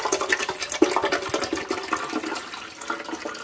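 Keurig descaling solution poured from its bottle into a clear plastic coffee-maker water reservoir, splashing steadily, with a louder splash about a second in and the splashing easing off toward the end.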